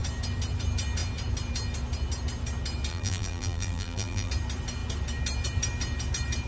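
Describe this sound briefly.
Diesel freight locomotives passing.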